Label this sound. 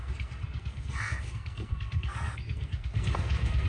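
bird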